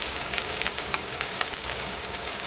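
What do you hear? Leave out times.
Cabbage and carrot crackling and sizzling as they cook in a stainless steel pot: a dense, steady crackle of many small pops that swells slightly now and then.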